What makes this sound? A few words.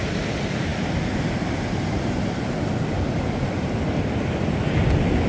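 surf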